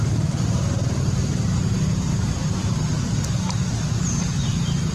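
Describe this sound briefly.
Steady low rumble and hiss of outdoor background noise, with a couple of faint clicks.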